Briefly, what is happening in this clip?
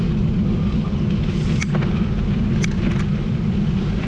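Wind buffeting a GoPro action camera's microphone, with mountain-bike tyres rumbling over a gravel forest track. Scattered sharp clicks and rattles from the bike run through it.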